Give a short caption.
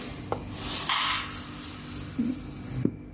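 Kitchen handling sounds around a steel bowl of dry lentils.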